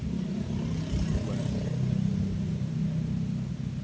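A motor vehicle's engine running steadily, with a brief whoosh about a second in.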